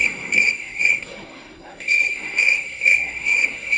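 Cricket chirping, a high repeated chirp about three times a second, with a short pause a little after a second in.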